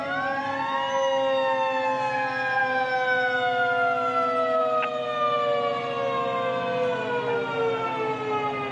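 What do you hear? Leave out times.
Fire engine sirens slowly winding down in long falling wails.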